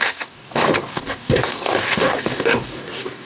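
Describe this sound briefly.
Handling noise of a cardboard box and a polymer rifle stock: irregular rustling, scraping and light knocks and clicks as the stock is lifted out of the box.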